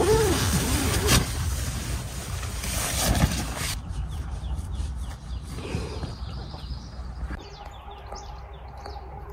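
A nylon tent door being opened: zipper rasp and fabric rustling, with one sharp louder knock or snap in the middle. It cuts off suddenly about three and a half seconds in, leaving faint bird chirps in a quiet forest.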